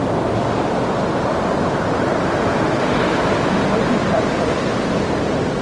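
Ocean surf: small waves breaking and washing in whitewater, a steady rushing noise with no distinct separate events.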